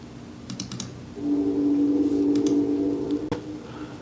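A few faint clicks from working a computer or device's controls, with a steady low hum from about one and a half seconds in until shortly before the end.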